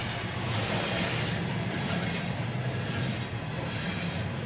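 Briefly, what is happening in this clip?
Double-stack container freight train rolling past: a steady rumble of the cars with irregular clicks of wheels over rail joints, heard from inside a car.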